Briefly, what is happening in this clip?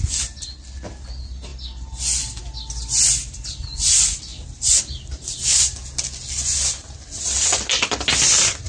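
Short-handled straw broom sweeping a concrete yard.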